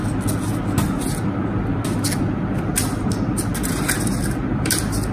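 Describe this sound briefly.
Paper cupcake liners being dropped and pressed into the cups of a metal muffin tin.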